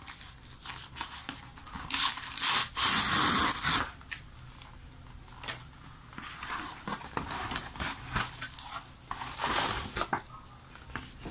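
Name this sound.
packaging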